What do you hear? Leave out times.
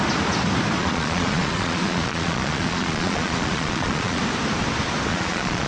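Steady, even rushing hiss with no pitch or rhythm, like running water.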